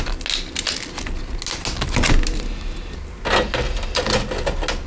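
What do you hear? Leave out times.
Dried wild-pear slices being picked off a wire drying rack and handled by hand: dry crinkling and rustling with many light taps and clicks.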